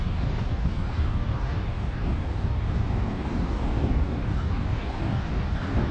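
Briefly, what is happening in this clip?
Steady wind buffeting the microphone over the continuous wash of surf on a sandy beach.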